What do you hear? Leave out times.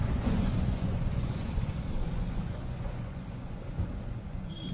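Low rumble of wind buffeting the microphone, with light rustling and scraping as a phone's retail box is slid open and its inner tray lifted out.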